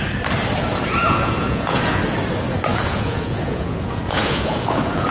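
Badminton rally: four sharp racket-on-shuttlecock hits about one to one and a half seconds apart, the last two loudest. Short shoe squeaks on the court floor over a steady hall background.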